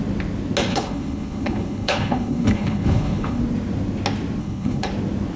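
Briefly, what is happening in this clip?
Toshiba TEC B-EX4T1 barcode label printer's control-panel keys clicking as they are pressed: sharp single clicks at irregular spacing, about twenty in all, over a low steady hum.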